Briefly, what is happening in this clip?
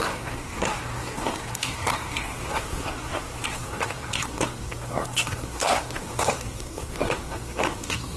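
Close-miked chewing and biting of super crispy baked pork belly.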